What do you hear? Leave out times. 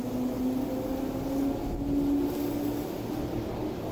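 Tobu commuter electric train departing. Its motors whine, rising slowly in pitch as the train picks up speed, over the rumble of the wheels.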